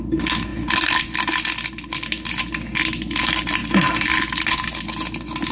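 Plastic blind-bag wrapper crinkling and tearing as it is pulled open by hand, a fast run of crackles. A single light knock comes right at the start.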